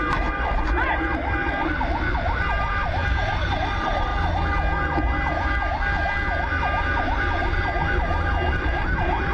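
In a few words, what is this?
siren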